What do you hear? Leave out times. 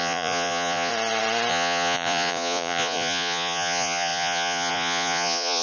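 Petrol chainsaw cutting through a thick tree trunk, its engine running under load. The revs sag and pick up again several times.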